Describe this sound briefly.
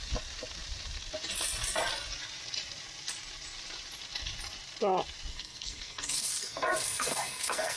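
Diced potatoes sizzling in a frying pan, with a spatula scraping and tapping against the pan as they are stirred and served.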